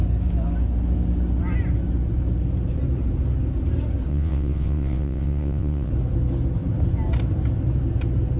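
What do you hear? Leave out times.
Engine and road noise of a moving bus heard from inside, a steady low drone.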